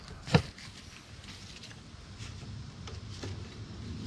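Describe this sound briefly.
Plastic clicks, knocks and rubbing as a Briggs and Stratton plastic carburetor is pushed and worked back onto the engine's intake.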